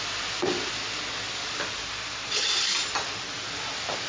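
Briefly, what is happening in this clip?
Wild mushrooms with salt and turmeric sizzling in a kadai as they give off their water, with a steady hiss.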